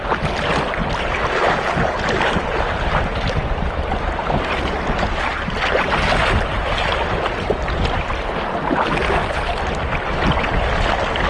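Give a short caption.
Water splashing and sloshing around a Prijon Seayak 500 LV sea kayak and its paddle in choppy sea, with many short irregular splashes over a steady wash. Wind rumbles on the microphone beneath.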